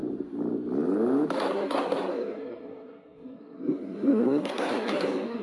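Car engine revved twice, each rev followed by a rapid run of crackles and pops from the exhaust as the throttle is released, dying away over a second or so.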